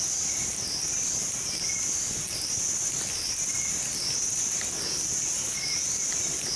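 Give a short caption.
Insects droning in the surrounding jungle.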